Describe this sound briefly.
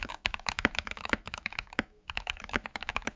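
Fast, continuous typing on a Tecware Veil80 75% mechanical keyboard with Gateron Yellow linear switches, lubed stock stabilizers with Micropore tape and two layers of Tempest tape inside the case. There are a few brief pauses between bursts of keystrokes.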